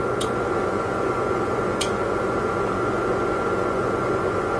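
Steady electrical hum and hiss with several constant tones, and three faint short clicks spread through.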